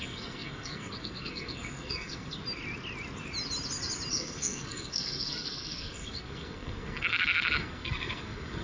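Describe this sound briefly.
Small birds chirping and trilling in short, scattered high-pitched calls over a faint, even background hiss.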